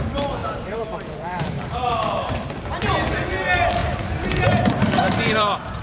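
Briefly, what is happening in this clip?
Basketball game play on a hardwood gym court: the ball bouncing and short high squeaks among shouted calls, echoing in the hall.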